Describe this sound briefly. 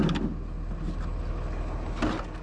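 Steady low hum of an idling delivery truck.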